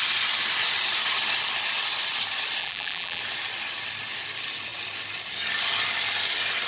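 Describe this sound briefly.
Wheat-flour pancake batter sizzling on a hot iron tawa.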